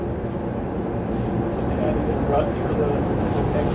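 Steady low room hum, with a faint, indistinct voice from an audience member about two seconds in.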